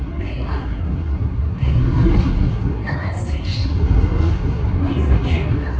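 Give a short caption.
Steady low rumble of a Seoul Metro Line 3 subway car running on the track, heard inside the cabin, with scattered short higher-pitched rattles and squeaks. Voices are heard over it.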